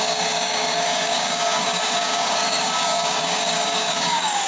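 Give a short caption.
Electric air pump blowing air into an inflatable.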